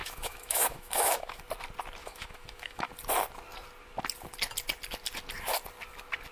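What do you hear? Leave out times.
Close-miked eating sounds of spicy sauced food: wet chewing, lip smacks and sharp clicks.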